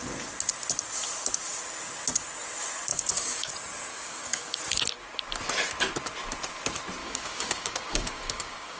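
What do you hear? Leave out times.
Typing on an HP Compaq 6715s laptop keyboard: a long run of irregular key clicks as a wireless network key and its confirmation are keyed in.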